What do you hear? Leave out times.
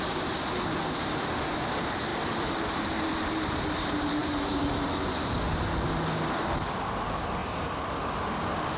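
Rubber-tyred Santiago Metro Line 2 trains running through a station: a steady, loud rumble with wavering motor tones and a faint high whine.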